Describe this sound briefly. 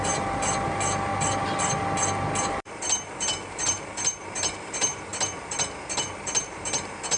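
Workshop machinery running.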